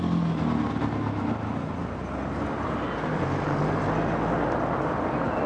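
City street traffic: a motor vehicle engine running with a low steady hum, and traffic noise swelling in the middle.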